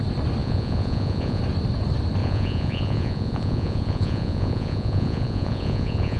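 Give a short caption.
Insects singing.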